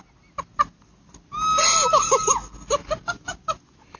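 A woman's high-pitched, wheezing, cackling laughter in short gasping bursts, with a longer run of squealing laughs about halfway through.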